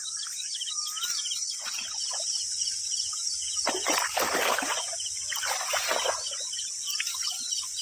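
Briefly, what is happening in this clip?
Several irregular bursts of splashing and sloshing in shallow muddy water as fish are netted and grabbed in a drained pond, over a steady high insect hiss. One sharp knock comes late on.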